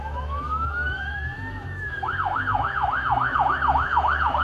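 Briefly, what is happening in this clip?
Emergency vehicle sirens approaching.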